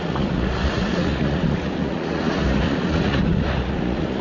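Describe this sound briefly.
Wind buffeting the microphone in uneven gusts, over sea waves washing against the rocks below.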